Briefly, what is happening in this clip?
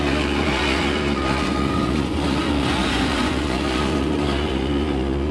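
Diesel engine and hydraulics of a Case TV450 compact track loader running steadily, heard from inside the cab.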